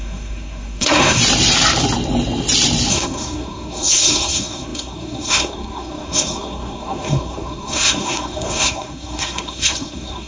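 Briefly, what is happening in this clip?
A wooden spoon stirring greenbrier shoots and leaves in a steel pot of liquid: irregular rustles, swishes and light knocks against the pot.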